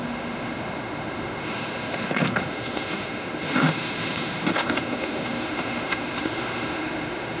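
A few sharp knocks against a faint background hiss: one loud knock about two seconds in, then softer knocks and clicks over the next few seconds.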